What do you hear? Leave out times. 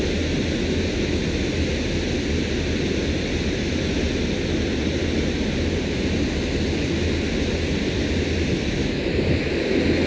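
Steady rushing noise of wind and water at the bow of a slowly moving cruiser, with the low rumble of its Mercruiser 7.4 inboard engine underneath.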